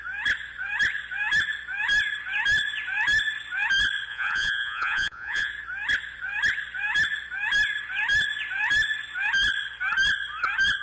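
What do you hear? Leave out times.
Recorded bird calls, one species after another.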